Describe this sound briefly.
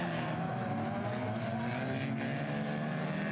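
Engines of several 2-litre banger racing cars running together as the pack races on a dirt oval, a loud steady mix of overlapping engine notes.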